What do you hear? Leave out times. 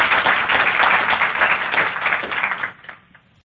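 Audience applauding.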